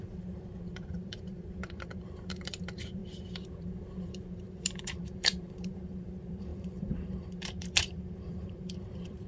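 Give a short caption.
Light metallic clicks and clinks of a Springfield Armory 1911 Ronin's steel slide and frame being handled and slid together during reassembly.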